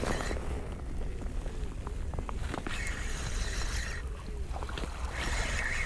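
Spinning reel cranked in several short spells of whirring as a small pike is reeled in, with the fish splashing at the surface near the end.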